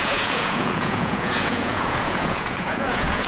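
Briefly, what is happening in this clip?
Hockey skate blades carving and scraping on rink ice during play, with a steady rush of air on the microphone and a few sharp clicks of sticks or puck on the ice. Players' indistinct voices call out in the background.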